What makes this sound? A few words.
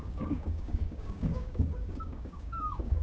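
puppy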